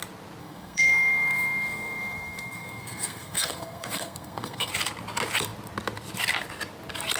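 Tarot cards being handled and dealt from the deck, a run of faint, short card snaps and flicks in the second half. Near the start, one clear bell-like ringing tone sounds suddenly and fades away over about two seconds.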